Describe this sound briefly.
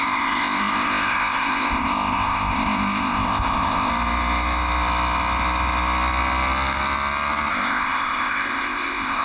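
Ducati Panigale V4's V4 engine at racing pace, its revs climbing in long sweeps through the gears and falling away on braking, with several sharp drops on downshifts.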